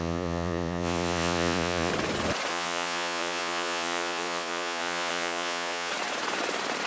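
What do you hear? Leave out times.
Helicopter heard from inside the cabin while landing: a deep, steady rumble of rotor and engine.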